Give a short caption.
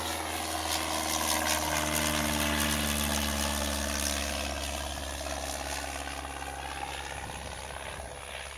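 Cessna 172's piston engine and propeller flying low past and overhead.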